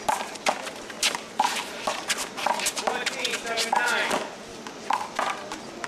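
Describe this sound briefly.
A one-wall handball rally: the small rubber ball slapping off bare hands.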